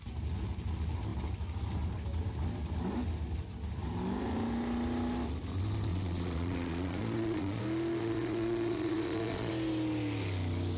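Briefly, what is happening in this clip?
Drag race cars doing burnouts: engines revved hard with tyres spinning.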